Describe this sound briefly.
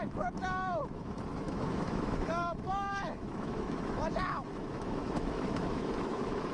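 Steady rush of wind on the microphone and the drift trike's wheels rolling on asphalt downhill, with several short, high-pitched cries that rise and fall over it.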